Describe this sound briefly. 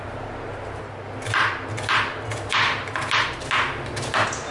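Printed ceramic knife chopping onion on a wooden chopping board: one sharp knock.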